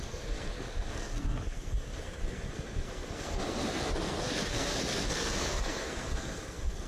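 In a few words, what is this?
waves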